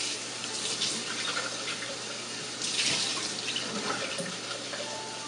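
Water running from a kitchen tap into a sink: a steady rushing hiss that swells briefly about two and a half seconds in.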